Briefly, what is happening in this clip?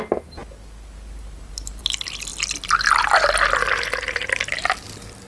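Tea poured into a cup. A couple of small crockery clicks and a knock come first.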